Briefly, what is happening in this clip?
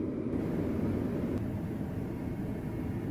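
Steady drone of an airliner cabin in cruise: jet engine and airflow noise heard from a window seat, even and low-pitched throughout.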